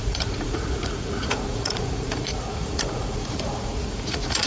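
Sparse, irregular light metallic clicks and taps as a socket on a swivel extension is fitted onto a driveshaft flange bolt, a pair of sharper clicks near the end.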